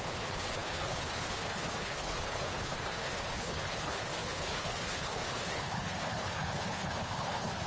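Heavy rain and wind: a loud, steady rush of noise with a deep rumble underneath, its tone shifting slightly about five and a half seconds in.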